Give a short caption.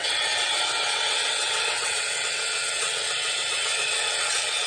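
Abrasive chop saw's cut-off wheel grinding through a steel plate clamped in its vise.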